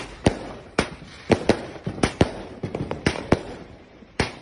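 Multi-shot fireworks cake firing: a rapid, uneven string of sharp bangs, about two or three a second.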